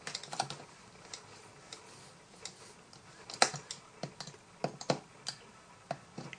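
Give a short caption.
Stanley knife blade cutting along the glued seam of a Philips tea light's plastic casing.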